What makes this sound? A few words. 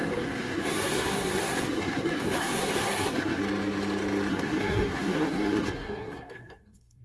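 wood lathe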